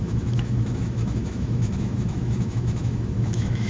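Green colored pencil scratching across lined notebook paper as a phrase is handwritten, a soft continuous scratching over a low steady hum.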